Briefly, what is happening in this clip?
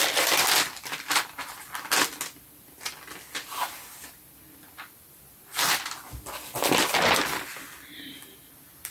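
Pages of a Bible being turned and rustled, in several short, faint bursts of crinkling with near-silent pauses between.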